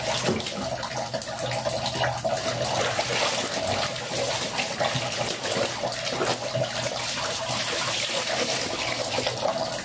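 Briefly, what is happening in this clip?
Water running steadily from a tap into a plastic basin of soapy laundry, splashing as the clothes are rinsed by hand.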